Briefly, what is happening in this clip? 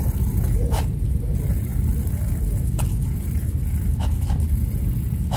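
Scattered small clicks and rustles of baby Roborovski dwarf hamsters shifting and nibbling in wood-shaving bedding, over a steady low hum.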